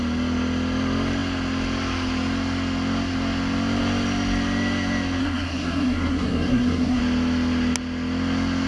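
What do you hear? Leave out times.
Snorkeled ATV engine running steadily at trail-cruising speed, heard from the rider's seat.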